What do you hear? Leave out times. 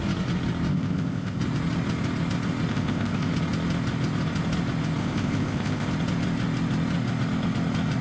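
1973 Kawasaki H1 500's air-cooled three-cylinder two-stroke engine idling steadily, just after a cold start.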